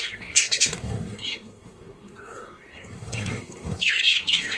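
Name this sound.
budgerigar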